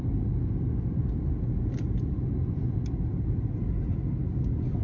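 Steady low rumble inside the cabin of a Ryanair Boeing 737 on approach: engine and airflow noise, with a few faint ticks around two to three seconds in.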